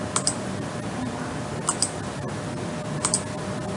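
Computer mouse button clicked three times, about a second and a half apart, each click a quick press-and-release pair.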